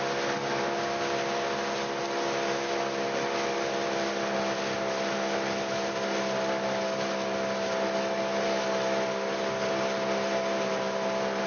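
Motorboat engine running at a steady speed, a constant hum under a rush of wind and water.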